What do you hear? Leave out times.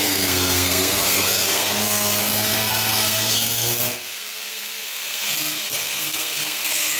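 Power cutting tool cutting through sheet steel along a butt seam between a patch panel and a trunk floor, in three long spells with short lulls between, its pitch sagging and rising as the blade bites and eases.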